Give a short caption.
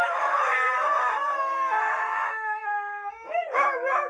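Siberian huskies howling together: long, held howls in two overlapping pitches.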